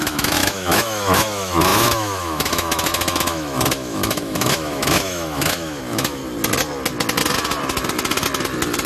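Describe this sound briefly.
Two-stroke motorcycle engine being revved over and over with quick throttle blips, its pitch rising and falling again and again, with a sharp crackling exhaust note.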